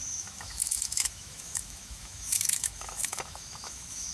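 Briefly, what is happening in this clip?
Rural outdoor ambience.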